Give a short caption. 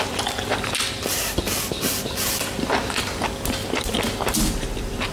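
Close-up eating sounds of a man gnawing and sucking on a mutton marrow bone: wet mouth smacks and clicks throughout.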